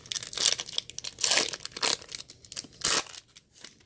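A foil trading-card pack being torn open and its wrapper crinkled: a run of short ripping and crinkling sounds that stops a little after three seconds in.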